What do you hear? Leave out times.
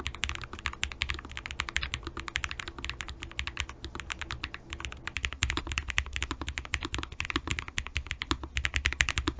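Typing on Lofree Flow low-profile mechanical keyboards with stock linear switches.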